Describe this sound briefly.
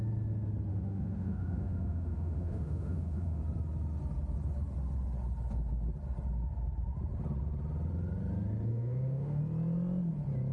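Kawasaki Ninja 400's parallel-twin engine under way, its pitch rising as the bike accelerates and dropping at each gear change, several times over.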